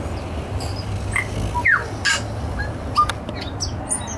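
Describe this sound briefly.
Tui singing: a scattered run of sharp clicks, short whistles and high chirping notes in two spells.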